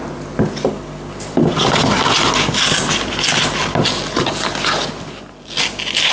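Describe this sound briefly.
A small paper carton being pulled open by hand: the paperboard gable-top flaps crackle and tear apart in a dense run of scratchy sounds.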